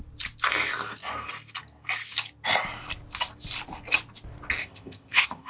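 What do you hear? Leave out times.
Chewing and biting of a cooked octopus tentacle, with many irregular wet clicks and smacks from the mouth.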